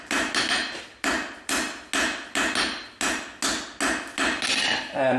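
Hand hammer striking a hot steel bar on an anvil in steady, even blows, about two a second, each with a short metallic ring. These are light finishing blows that smooth out hammer marks and leave small facets on the bar, the finishing stage of forging a punch. A brief bit of voice comes in near the end.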